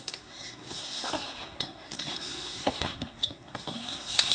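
A small knife cutting through the tape seals on a cardboard box lid: faint scraping and scratching broken by a few small clicks.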